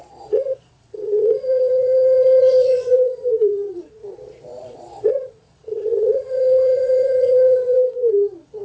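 Puter pelung (Barbary dove, Streptopelia risoria) cooing. It gives two long, drawn-out notes, each held steady and then falling at the end, with short rough 'kuk/geruk' notes before, between and after them.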